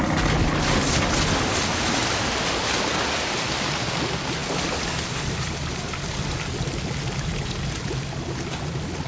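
A burning car plunging into lake water: a big splash in the first couple of seconds, then a steady rush of churning water that slowly fades.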